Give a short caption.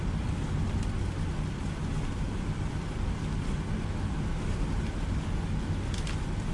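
Steady cabin noise of a vehicle driving on a rain-soaked highway: a low engine and road drone with the hiss of tyres on wet pavement.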